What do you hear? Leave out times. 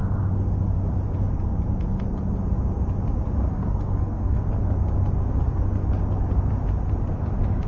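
Steady low outdoor rumble with a hum, and faint scattered ticks over it.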